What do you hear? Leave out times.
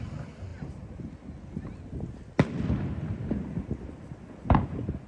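Aerial firework shells bursting.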